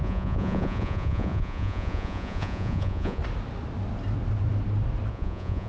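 Riding noise of a bicycle: a steady low rumble of wind on the microphone and tyres rolling over stone paving, with a few sharp clicks at the start and a cluster around two and a half seconds in.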